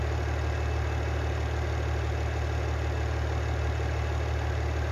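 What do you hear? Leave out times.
Rebuilt Cummins QSL 8.9 inline-six diesel engine idling steadily on its test run after overhaul.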